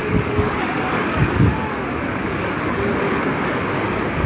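Surf breaking and washing on the beach, with wind buffeting the microphone in irregular low rumbles, strongest a little under one and a half seconds in and again near the end.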